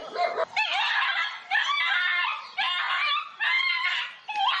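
Dog yelping and squealing in fright, a rapid run of high-pitched cries, each under a second.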